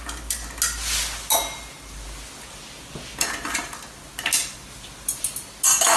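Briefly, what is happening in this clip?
Light, irregular clinks and taps of glassware and metal bar tools.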